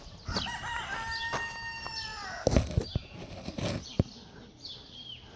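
Alpaca giving its alarm call: one long, high-pitched cry held for about two seconds that falls away at its end, with shorter cries before and after it. A few sharp knocks come in the middle.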